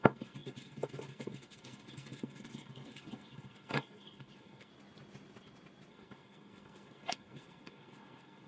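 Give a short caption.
Hand-handling sounds of making börek: soft rustling of thin yufka pastry sheets.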